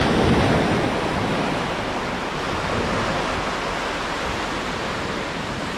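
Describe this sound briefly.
Small sea waves breaking and washing up a sandy beach, a steady surf rush that swells and ebbs.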